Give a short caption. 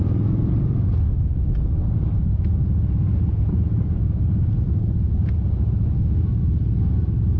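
Kawasaki Vulcan 1700 Vaquero's V-twin engine running steadily under way, a continuous low rumble.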